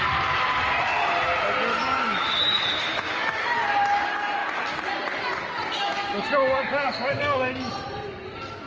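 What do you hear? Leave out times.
A volleyball being hit and bouncing on a hardwood gym floor, heard as repeated dull thuds, mixed with the calls and chatter of players and spectators echoing in a large gymnasium.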